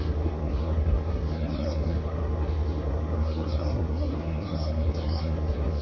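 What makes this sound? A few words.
bird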